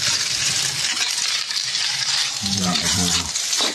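Fried rice sizzling in a hot wok while a metal ladle stirs and scrapes through it, with sharp clinks of metal on the wok.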